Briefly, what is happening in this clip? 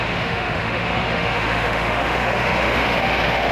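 Massey Ferguson 375 tractor's Perkins four-cylinder diesel engine running steadily under load while pulling a cultivator through tilled soil.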